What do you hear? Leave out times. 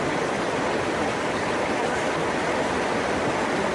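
Shallow mountain trout stream rushing steadily over rocks in a riffle.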